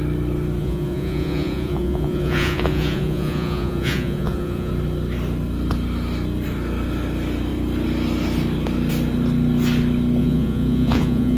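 Napoleon 9600 propane furnace running: a steady low hum with several held tones, growing a little louder near the end. A few light clicks and a short scuffing noise come near the end.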